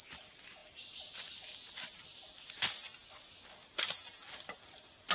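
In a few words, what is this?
chopping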